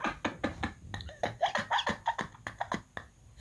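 A person's quiet, breathy, stifled laughter in rapid short pulses, dying away towards the end.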